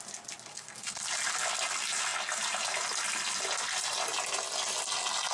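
Boiling water poured in a stream into a sink, splashing onto a banknote lying in the basin. The splashing grows much louder about half a second in and then stays steady.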